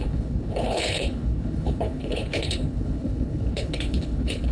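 Light clicks and rattles of hands handling a pocket tape measure and the beads and wire of a lure rig, with a short scraping rasp about a second in.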